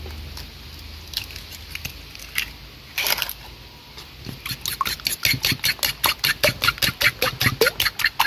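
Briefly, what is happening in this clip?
An egg tapped and cracked against a ceramic bowl and its shell pulled apart, with scattered sharp taps and clicks.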